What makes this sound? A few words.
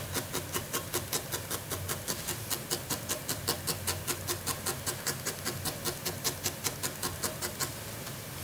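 felting needle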